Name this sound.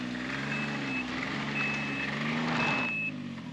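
snowmobile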